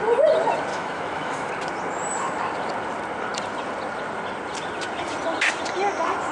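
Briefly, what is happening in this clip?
Steady outdoor background hiss.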